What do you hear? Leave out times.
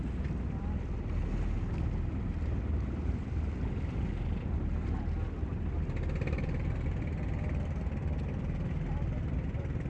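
Steady low rumble of an outrigger boat's engine running, with wind on the microphone and scattered distant voices.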